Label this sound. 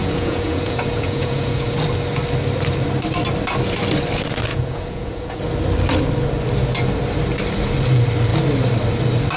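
metal mold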